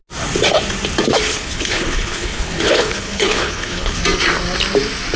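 A metal spoon scraping and clinking against a metal wok as meat is stirred, with the meat sizzling steadily underneath. The sound drops out for a moment just after the start.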